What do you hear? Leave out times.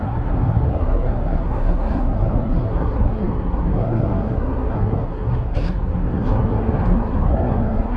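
A mountain bike riding along a paved trail: wind rumbling on the microphone and tyre noise, mixed with the hum of road traffic. A few sharp clicks stand out.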